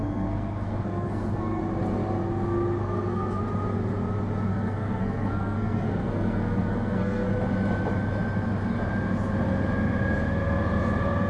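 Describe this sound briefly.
Onboard running sound of an IGR7000 series electric multiple unit accelerating: the VVVF inverter and traction motor whine climbs slowly and steadily in pitch, over a steady low rumble of the running gear on the rails.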